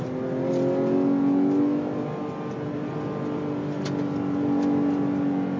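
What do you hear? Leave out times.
Porsche 911 GT3 RS 4.0's 4.0-litre naturally aspirated flat-six, heard from inside the cabin, being driven hard. The engine note climbs in pitch under acceleration and drops back sharply several times at gear changes, with a lower, wavering stretch where the driver eases off for corners.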